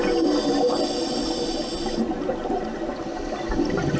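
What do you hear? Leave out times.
Scuba diver breathing underwater through a regulator.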